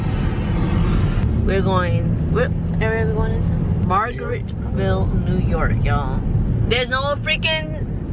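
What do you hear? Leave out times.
Steady low road rumble inside a moving car's cabin, with a woman's voice talking on and off over it.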